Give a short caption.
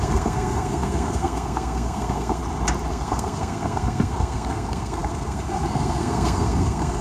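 Vehicle rolling slowly along a gravel road: a steady low rumble of tyres and engine, with wind noise on the microphone and a couple of sharp clicks.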